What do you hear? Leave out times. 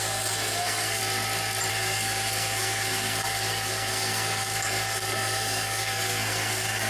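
Two brushless motors spin a pair of Nerf-dart rollers at a steady speed, running with a low hum and a higher whine.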